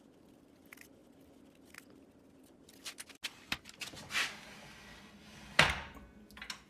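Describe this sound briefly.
Scattered light clicks and taps.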